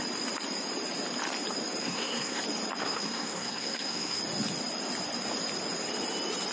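Shallow stream running steadily over stones, with a few sharp clicks and a constant high thin tone over it.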